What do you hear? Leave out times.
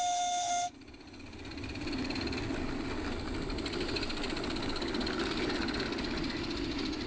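Gas-fired live-steam garden-railway locomotive running.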